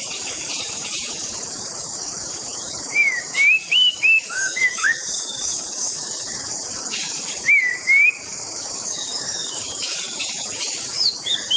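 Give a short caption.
White-rumped shama singing: four bursts of loud, clear whistled phrases that glide up and down, with pauses between them. A steady high hiss runs underneath.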